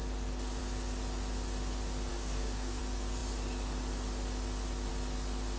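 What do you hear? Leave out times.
Steady electrical mains hum, with a few faint light ticks.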